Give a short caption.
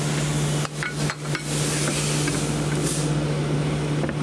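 Steady mechanical hum with hiss, broken by several short gaps.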